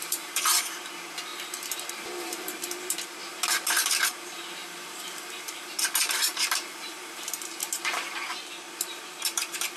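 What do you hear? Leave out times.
Metal ladle and chopsticks scraping and clinking against a frying pan and an aluminium pot while stir-fried food is scooped into the pot, in scattered clusters of clicks and scrapes.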